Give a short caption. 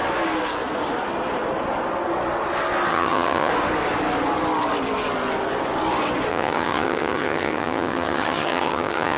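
NASCAR Modified race cars' V8 engines running flat out on the track, a continuous loud drone. Several engine notes glide up and down in pitch as cars pass by.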